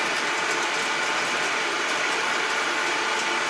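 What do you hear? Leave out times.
Yanmar YT333 tractor's diesel engine running as the tractor drives, heard from inside the cab.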